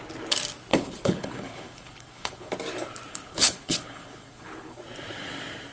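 Several sharp clicks and small knocks from a modular RJ45 crimp-and-strip tool working the end of a Cat5e cable and being set down on a cardboard box, followed about five seconds in by a soft rustle of fingers handling the stripped cable end.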